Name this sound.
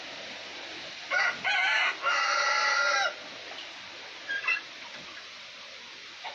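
rooster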